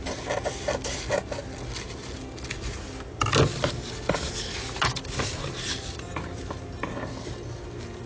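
Scissors snipping through thin paper napkin and the napkin being handled on a desk, with light rustles and clicks. There is a louder clatter about three seconds in and one sharp click about four and a half seconds in.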